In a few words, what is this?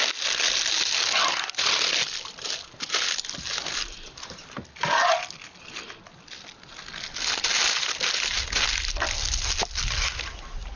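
aluminium foil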